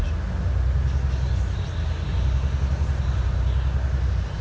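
Alexander Dennis Enviro 400 MMC double-decker bus running on the move, its engine and drivetrain a deep rumble. The rumble swells just after the start, eases briefly about two seconds in, then swells again.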